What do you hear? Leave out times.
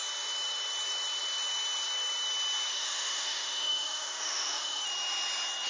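Bissell wet upholstery cleaner running with its turbo brush on a fabric sofa: a steady motor whine over a rushing suction noise.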